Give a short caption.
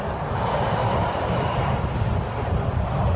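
A Class 66 diesel freight locomotive, with a two-stroke V12 engine, approaches with its engine note growing steadily louder.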